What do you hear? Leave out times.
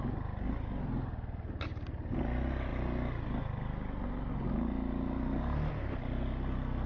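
Dirt bike engine running, its revs rising and falling again and again as it is ridden through mud.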